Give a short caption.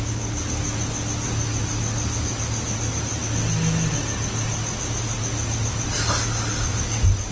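Crickets trilling steadily over a loud, steady low rumble, with a few soft knocks.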